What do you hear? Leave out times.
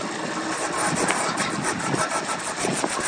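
BURT wood lathe running while a hand-held turning tool cuts a spinning laminated wood blank: a rough scraping hiss broken by frequent short catches and lifts of the tool.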